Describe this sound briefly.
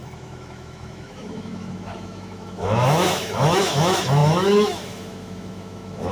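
Chainsaw idling steadily with a few light clicks.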